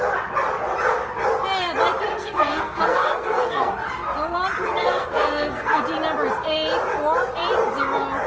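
Several dogs barking, yelping and whining at once, their calls overlapping without a break.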